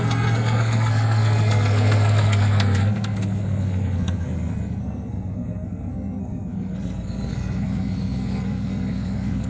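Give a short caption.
Linn tractor's engine running as it hauls the caboose sleighs, growing steadily louder as it draws near.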